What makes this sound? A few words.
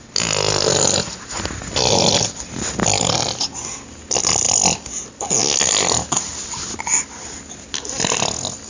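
baby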